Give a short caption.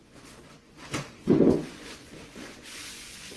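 A cloth rubbing over a sheet of steel, wiping off its grease with degreasing solvent.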